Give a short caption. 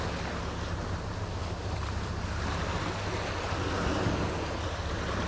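Sea waves surging and washing against the rocks at the foot of the cliff, rising and falling in several swells. A steady low wind rumble on the microphone runs underneath.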